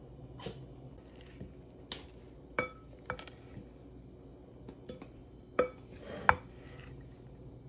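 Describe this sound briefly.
Pasta salad being tossed in a ceramic bowl: a utensil knocks and scrapes against the bowl.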